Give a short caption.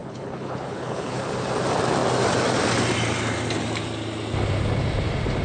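UTV side-by-side running along a gravel road with a steady low engine drone.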